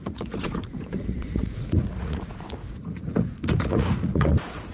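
Irregular knocks and clunks on a kayak: a sharp one about two seconds in, then a loud cluster of thumps about a second later.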